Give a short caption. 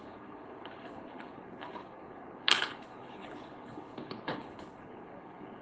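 Plastic bottles and a screw cap being handled on a table: scattered clicks, knocks and rustles.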